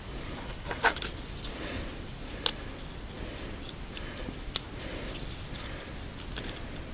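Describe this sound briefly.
Small clicks and scraping of a plastic mini tripod's ball head and mounting screw being turned and adjusted by hand.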